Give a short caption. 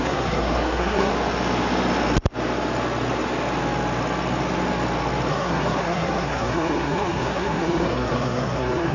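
Kubota compact tractor's diesel engine running steadily under the load of a grapple full of sawn boards.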